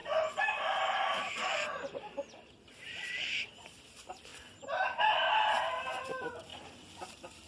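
Gamecocks crowing: two long crows of about two seconds each, one just after the start and one about four and a half seconds in, with shorter rooster calls between and near the end.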